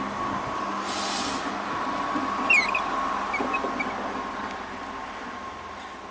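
DB class 611 diesel multiple unit running past at low speed, its diesel engine giving a steady hum with a constant whine above it. A brief hiss comes about half a second in, and short high wheel squeals with a click about two and a half seconds in.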